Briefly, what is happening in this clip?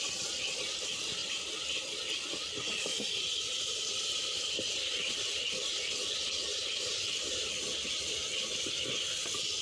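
Curry masala sizzling as it fries in a clay pot, with a wooden spatula stirring and scraping through it and a few sharp knocks.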